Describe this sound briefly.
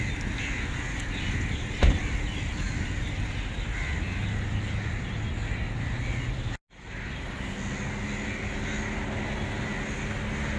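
A large flock of crows cawing together, many calls overlapping, over a steady low rumble.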